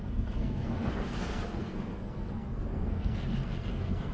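Wind buffeting the microphone over the wash of waves against a boat's hull, a steady rumble throughout.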